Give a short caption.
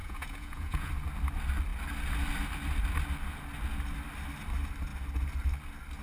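Mountain bike descending a rocky dirt trail, with wind buffeting the bike-mounted camera's microphone and the tyres and frame rattling over stones, plus a few sharp knocks.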